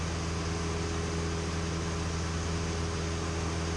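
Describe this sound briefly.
Cessna 172M's four-cylinder Lycoming O-320 engine and propeller droning steadily in cruise, heard from inside the cockpit as an unchanging low hum.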